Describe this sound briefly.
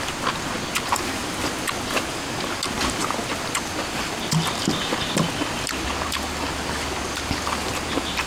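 A person chewing fish and smacking her lips close up.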